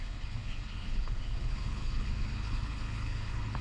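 Steady low rumble of the lead vehicle carrying the camera as it drives over the grass course.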